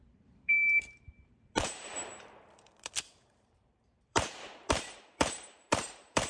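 A shot timer beeps once, then a Glock 34 9mm pistol fires about eight shots: one a second after the beep, a short pause, then a quick string about two shots a second. Steel dueling-tree paddles ring as they are hit.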